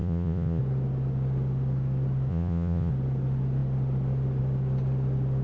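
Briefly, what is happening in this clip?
Steady machine hum.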